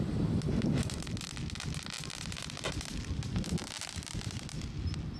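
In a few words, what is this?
firework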